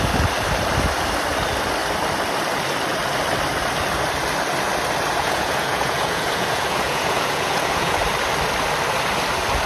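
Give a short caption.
Small waterfall splashing down a rocky cascade into a pond: a steady rush of water, with occasional low thumps beneath it.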